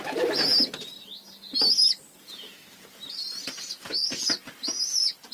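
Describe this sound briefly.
Young pigeons cooing.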